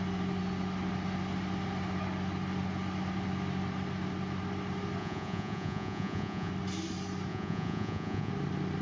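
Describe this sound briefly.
Heavy diesel road-construction machinery running steadily under load, with a deep, even engine hum.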